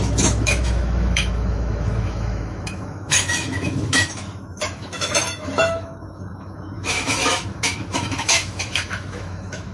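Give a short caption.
Glass canning jars and metal lids and utensils clinking and knocking in irregular bursts as the filled jars of tomatoes are handled and closed.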